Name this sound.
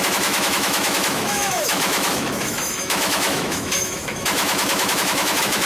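machine gun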